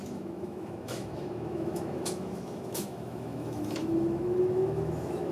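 Inside a city bus while it is driving: steady engine and road noise, with a drivetrain whine that rises slightly in pitch about three and a half seconds in as the bus picks up speed. A few sharp clicks or rattles sound over it.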